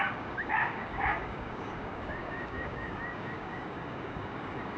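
A dog barks three short times in quick succession. A faint, high chirping then repeats evenly, a few times a second.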